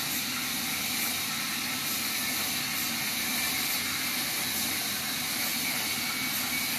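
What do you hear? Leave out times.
Horizontal band sawmill running steadily, its band blade cutting lengthwise through a log with a continuous hiss.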